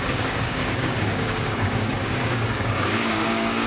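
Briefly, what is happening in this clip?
Race car engine heard from inside the cockpit under hard acceleration. It climbs in pitch in several runs, dropping sharply at each upshift.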